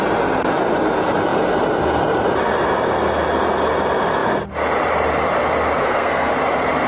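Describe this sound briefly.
Gas torch flame giving a steady, loud rushing hiss as it melts a small piece of gold into a molten bead. The hiss drops out briefly and changes tone abruptly a few times where takes are cut together.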